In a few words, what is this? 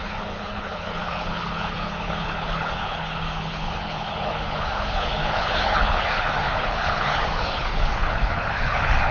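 airplane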